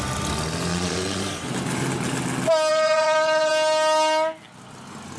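A loud vehicle horn blowing one steady note for about two seconds and cutting off sharply, over the rumble of truck engines in the mud.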